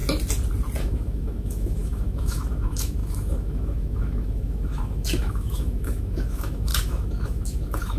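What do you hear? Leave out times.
A person chewing a hand-eaten meal of rice, pork chop and eggplant close to the microphone: many short wet clicks and smacks of the mouth over a steady low hum, with one louder click late on.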